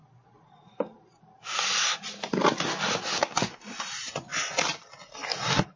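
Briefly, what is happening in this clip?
Corrugated cardboard mailer being torn open by hand, its pull-tab tear strip ripping through the card, with rubbing and scraping as the flaps are worked apart.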